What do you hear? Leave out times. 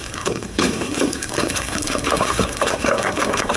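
Hands handling small plastic toys over a tray of slime and foam beads: scattered taps and clicks.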